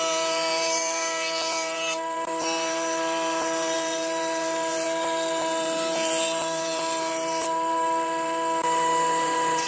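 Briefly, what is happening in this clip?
An electric power tool running steadily with a constant whine.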